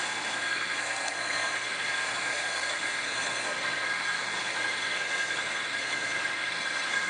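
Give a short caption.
Mini wood lathe running with a steady high whine while a turning tool is held against the spinning wooden spindle.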